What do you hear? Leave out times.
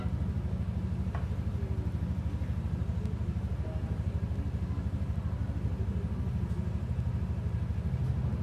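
Pancake batter frying in oil in a pan with a faint sizzle, over a steady low hum.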